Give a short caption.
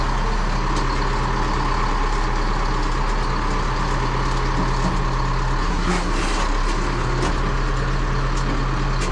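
DT-75 crawler tractor's diesel engine running steadily and loudly while the tractor pushes soil with its dozer blade, heard from inside the cab.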